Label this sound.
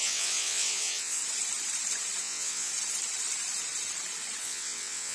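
stream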